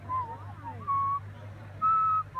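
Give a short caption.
A person whistling a tune: a string of held notes that step and slide up and down in a middle register.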